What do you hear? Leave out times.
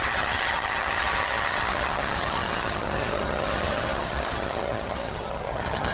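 Mercedes-Benz NG truck hauling a loaded lowboy trailer past, its diesel engine running and the trailer rattling.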